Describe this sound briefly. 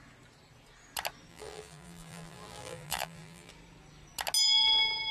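Budgerigars in an aviary cage giving a few short chirps, one sliding down in pitch.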